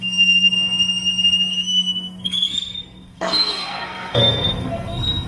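Orchestra bells (glockenspiel) playing very high ringing notes, the pitch stepping upward, a short pause, then a still higher note. From about four seconds in, a violin plays a very high sustained note as its try at the highest pitch.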